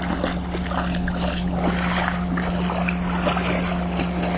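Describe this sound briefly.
A dog splashing in the water.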